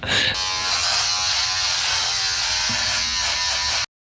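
Electric shaver buzzing steadily as a head is shaved down. It starts about half a second in and cuts off suddenly at the end.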